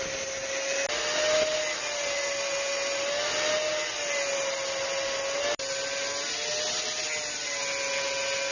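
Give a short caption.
Electric grinder with an abrasive wheel grinding and cutting the steel of a motorcycle brake disc. The motor's steady whine wavers in pitch now and then as the wheel is worked against the metal, over a hiss of grinding.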